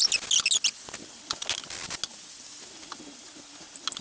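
Small steel oil pan bolts clinking and rattling together as they are handled on a workbench: a quick run of sharp, ringing clicks in the first second, then a few scattered clicks.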